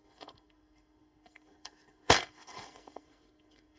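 A plastic DVD case being opened by hand: faint handling, then one sharp snap a little past halfway as the case is pulled open, followed by a softer rustle.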